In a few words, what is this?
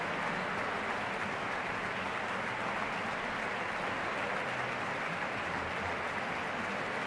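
applause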